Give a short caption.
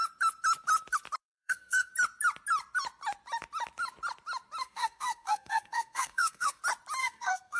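A recording of a puppy crying in distress.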